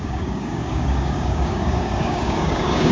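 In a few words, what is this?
bus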